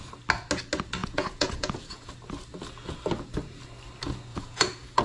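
Slotted spoon stirring and scraping chopped vegetables in a cooking pot: irregular clicks and scrapes several times a second, with two louder knocks about four and a half seconds in, over a low steady hum.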